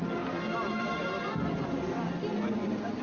Plaza de Armas de Lima, Perú ( main square)
in this square is located the palace of government, this place is a shift of the palace guard, accompanied by the band of the Hussars of Junin. The band improvises whith the condor pasa and Superman soundtrack present on this track. In front there is local public and tourists.
Lima District, Peru, 18 July 2011